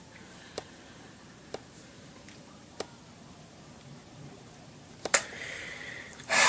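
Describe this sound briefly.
A person's breath close to the microphone.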